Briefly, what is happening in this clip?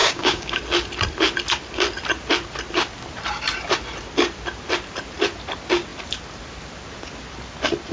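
Close-miked eating of a cold acorn-jelly rice bowl with kimchi and vegetables: chewing with a run of crisp crunches.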